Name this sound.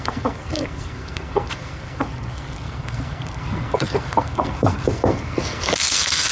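frying food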